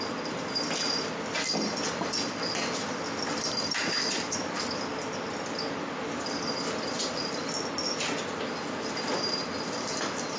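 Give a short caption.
A ferret batting at a small toy dangling on a string against a wall: irregular bursts of light metallic jingling and tapping. A steady hum runs underneath.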